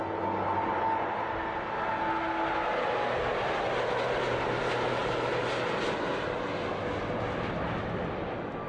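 A Boeing 787 Dreamliner's twin turbofan engines at takeoff power during the takeoff roll and liftoff. A loud rushing jet noise builds, peaks through the middle, and eases off near the end as the airliner climbs away.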